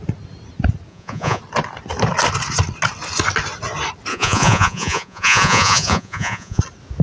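Cardboard pill carton being opened by hand and a foil blister pack of tablets pulled out: crinkling and rustling of cardboard and foil with scattered clicks, coming in several bouts, the loudest about two seconds in.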